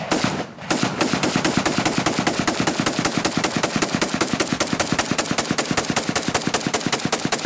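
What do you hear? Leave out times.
Century Mini Draco 7.62×39 AK pistol with an AK-74-style muzzle brake firing a few spaced shots.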